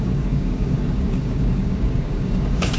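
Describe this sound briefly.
Steady low hum of room noise in an empty room.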